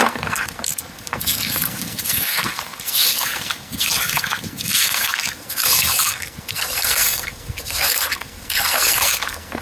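Rubber boots wading through a shallow muddy puddle, the water sloshing with each step about once a second, with one sharp knock right at the start.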